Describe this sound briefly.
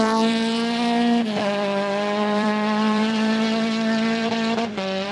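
Off-road rally cars driven hard across a dirt-field stage, engine note climbing and dropping again and again as they accelerate and lift.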